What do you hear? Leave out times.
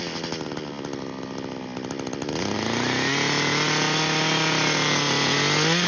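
Shindaiwa two-stroke chainsaw ripping lengthwise through a log.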